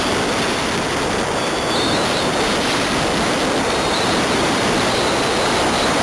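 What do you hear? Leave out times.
Steady rush of airflow over the microphone of a camera carried aboard a 1/6 scale BAC IV model glider in soaring flight, with faint short high-pitched whines coming and going.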